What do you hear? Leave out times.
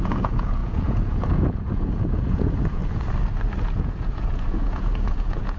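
Wind rumbling on the microphone over the low, steady noise of a car driving slowly.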